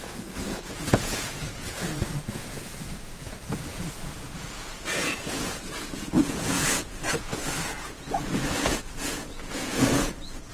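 A sleeping bag being pulled out of its nylon stuff sack and shaken out: uneven bursts of fabric rustling and swishing, with a few soft knocks of handling.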